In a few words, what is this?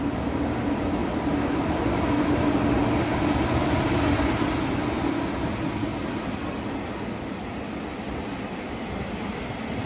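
freight train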